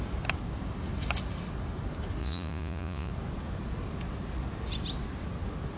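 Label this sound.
bird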